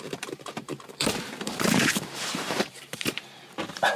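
A BMW manual shift knob comes off its lever with a sharp knock about a second in. About half a second later comes a louder thump as the knob strikes the iPad doing the recording, followed by rustling handling noise.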